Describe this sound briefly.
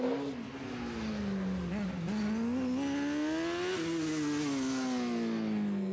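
Small rally sprint race car's engine revving hard, its pitch rising and falling again and again as it accelerates and slows through the course.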